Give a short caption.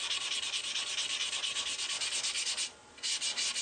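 Foam-backed sanding block, roughly 100 grit, rubbed by hand in quick back-and-forth strokes along the edge of a wooden Telecaster guitar body, rounding over the hard edge of the arm-carve bevel.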